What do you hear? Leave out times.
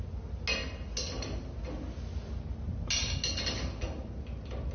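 Metal tools and fittings clinking and knocking during hands-on work at a deck crane's electric motor.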